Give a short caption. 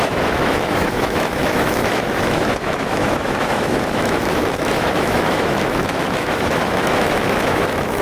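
Wind buffeting the microphone of a camera mounted on a cruiser motorcycle at highway speed, over the steady running of the bike's engine.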